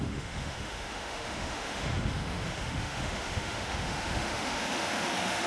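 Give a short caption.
Stream water rushing over rock in small cascades, a steady loud rush, with wind buffeting the microphone in gusts.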